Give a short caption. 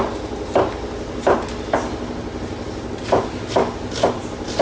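Knife chopping an onion on a cutting board.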